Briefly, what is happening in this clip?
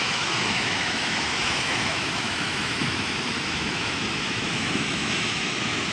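Steady rushing of nearby falling water, an even unbroken roar.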